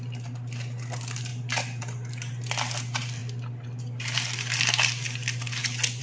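Aluminium foil wrapped around a sandwich crinkling in short bursts as it is handled, busiest about four to five seconds in, while she chews a bite; a steady low hum runs underneath.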